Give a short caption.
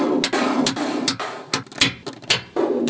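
Small neodymium magnetic balls clicking and snapping together as strips of them are laid into place, with stretches of rattling and scraping as the balls roll and slide over a hard tabletop. The clicks are sharp and come in quick runs.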